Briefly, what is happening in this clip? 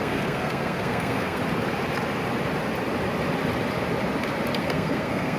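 Steady rushing of a fast, rocky river's rapids, with a few faint clicks over it.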